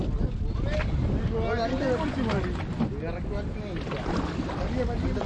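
Men's voices talking and calling back and forth over a steady low rumble of wind buffeting the microphone.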